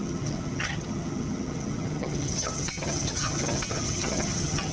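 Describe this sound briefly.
Chopped onions sizzling in hot oil in an aluminium pressure cooker, with a spoon clicking and scraping against the pot as they are stirred.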